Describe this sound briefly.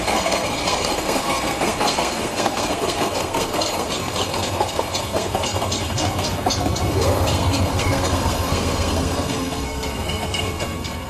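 Grade-crossing bell ringing in a steady rapid tick while an Amtrak diesel passenger train's horn sounds several loud blasts.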